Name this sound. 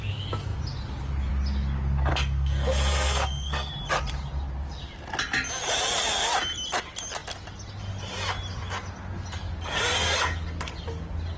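cordless drill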